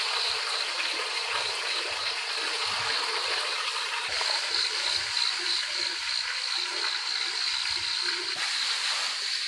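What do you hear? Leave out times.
A steady chorus of crickets and other insects trilling in fast pulses.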